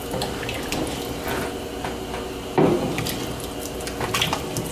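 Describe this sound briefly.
A wooden spoon stirring a pot of chicken soup, sloshing the broth with chunks of yam and potato and knocking irregularly against the pot's side, over a faint steady hum.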